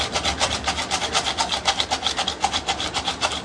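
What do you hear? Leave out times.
Green plastic sieve shaken over a metal pan, sifting a cornflour and powdered sugar mix.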